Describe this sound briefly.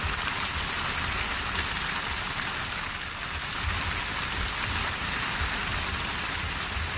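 Heavy rain pouring onto open sea: a steady, dense hiss of countless drops striking the water, with a low rumble underneath.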